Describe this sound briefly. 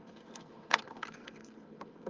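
Scattered light metallic clicks and taps of a screwdriver working against the door hardware of a Jeep Wrangler while prying out the tensioned door check strap arm.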